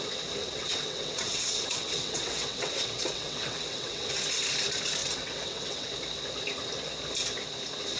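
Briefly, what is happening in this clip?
Washed rice being tipped and scooped by hand from an aluminium pot into a pot of peas and coconut milk: wet splashes and rattles in several short bursts, over a steady hiss.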